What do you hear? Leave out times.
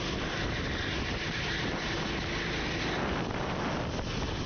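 Honda GX390 single-cylinder four-stroke engine of a Sodi SR4 rental kart running hard at racing speed, with tyres squealing through the corners several times.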